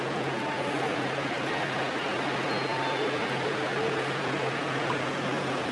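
A steady rushing hiss with a faint low hum under it, holding level throughout.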